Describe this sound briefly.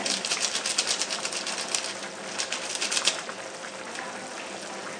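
Chicken curry broth simmering in a frying pan.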